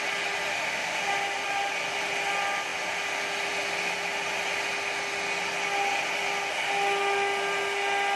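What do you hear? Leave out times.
CNC router spindle running steadily while its carving bit cuts a relief pattern into wood: a constant high whine over the hiss of the cut.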